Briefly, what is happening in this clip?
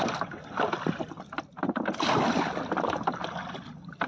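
Bamboo oar rowing a small wooden boat.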